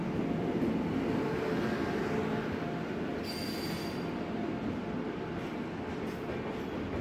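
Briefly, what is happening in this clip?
Passenger coaches of a long train rolling steadily past, with wheels clattering and rumbling on the track.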